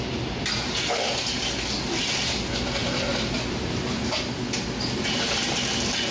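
Self-serve soda fountain pouring a drink into a cup: a hissing, rushing pour that starts and stops in a few bursts, the longest near the end, over a steady low hum.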